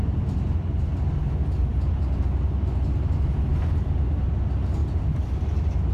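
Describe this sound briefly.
Isuzu Erga city bus's diesel engine running with a steady low rumble, heard from inside the passenger cabin.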